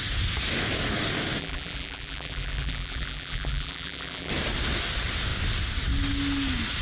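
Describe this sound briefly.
Whole beef tongue sizzling on a hot steel plate over a wood fire.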